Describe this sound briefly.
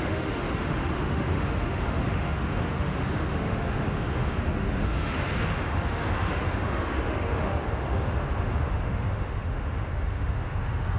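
Jet engine noise from an AirAsia X Airbus A330-300 with Rolls-Royce Trent 700 engines as it taxis onto the runway.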